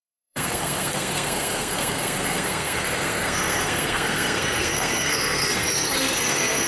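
A passenger train running through a station: a steady rumble of wheels on rail, with a high-pitched metallic wheel squeal building from about two and a half seconds in. The sound starts abruptly about half a second in.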